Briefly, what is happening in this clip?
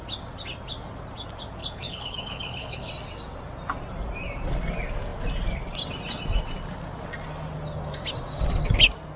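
Small songbirds chirping and calling in many short notes.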